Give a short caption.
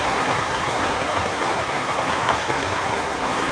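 Heavy tropical rain pouring onto wet pavement and trees as a dense, steady hiss.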